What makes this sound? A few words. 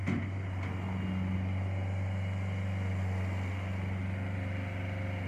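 skid steer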